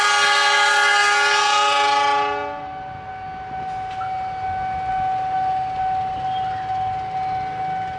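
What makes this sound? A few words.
train horn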